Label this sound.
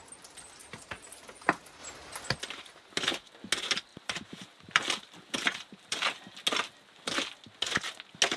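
digging tool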